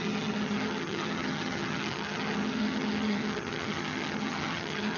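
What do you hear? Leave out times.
Early-2000s Hoover Self Propelled WindTunnel Ultra upright vacuum running on carpet.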